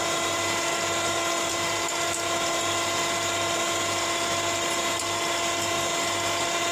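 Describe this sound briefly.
Electric hand mixer running steadily with a high motor whine, its twin beaters whipping egg whites to a foam in a glass bowl, with a few faint clicks.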